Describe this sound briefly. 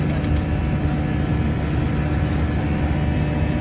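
Jet airliner's turbofan engines heard from inside the passenger cabin during the climb after takeoff: a steady rumble with faint steady hums above it.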